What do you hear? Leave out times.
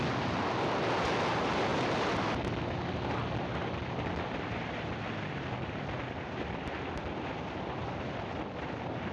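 A motorcycle engine running steadily at road speed, with wind rushing over the microphone.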